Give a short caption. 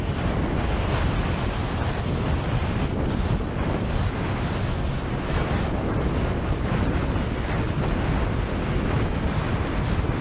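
Heavy wind buffeting the action camera's microphone at skiing speed, with a steady hiss of skis running over hard-packed snow.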